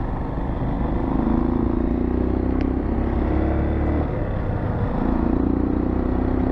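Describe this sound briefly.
Dirt bike engine running as the motorcycle pulls off and rides along a road, with wind on the microphone.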